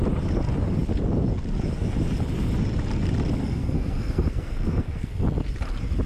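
Heavy wind buffeting the microphone on a moving mountain bike, mixed with tyres crunching over gravel and the bike rattling over bumps, with the knocks coming more often in the second half.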